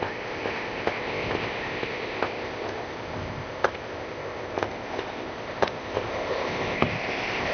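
Steady wash of sea waves against a rocky shore mixed with wind on the microphone, growing a little louder near the end, with a few faint clicks scattered through.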